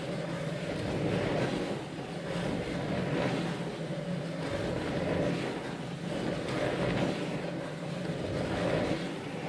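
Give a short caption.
Motorised wooden drawing machine running.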